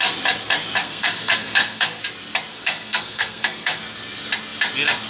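Chipping hammer tapping the slag off a fresh stick-weld bead on a steel differential axle housing: quick metallic taps about four a second, lighter through the middle.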